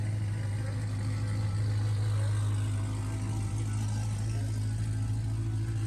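C7 Corvette's V8 idling with a steady low drone while the car creeps forward, swelling slightly about one and a half seconds in.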